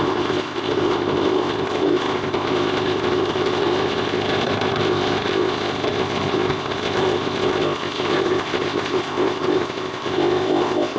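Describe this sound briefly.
Small motorcycle engine running under load as the bike rides a rough dirt track carrying timber across it. The engine note rises and falls with the throttle and keeps a steady rapid beat throughout.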